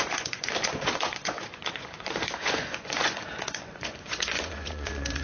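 Thin plastic vacuum-bagging film crinkling and crackling as hands press and smooth it down over the breather cloth on a carbon-fibre mould layup. A low steady hum fades in near the end.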